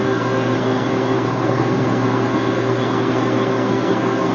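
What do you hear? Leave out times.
Steady electrical hum with an even hiss from a reef aquarium's running equipment: its pumps and water circulation.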